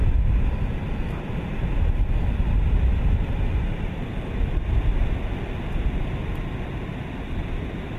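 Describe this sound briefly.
A B-52 Stratofortress's eight jet engines running at takeoff thrust during the takeoff roll, making a loud, steady noise heavy in the low rumble.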